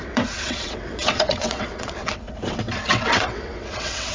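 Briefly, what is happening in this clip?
Paper being shifted and trimmed on a Fiskars sliding paper trimmer: quiet rustling of the sheet against the cutting base.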